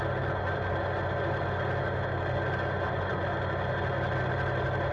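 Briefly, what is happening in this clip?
CFMoto C-Force 520 ATV's single-cylinder engine running at a steady speed while the quad cruises on asphalt, its pitch holding level throughout.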